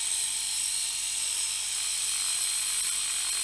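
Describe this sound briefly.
700-size RC helicopter hovering, its motor and rotor blades giving a steady high-pitched whine.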